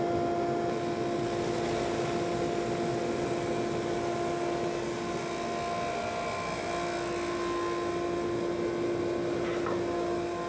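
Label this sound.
drum sander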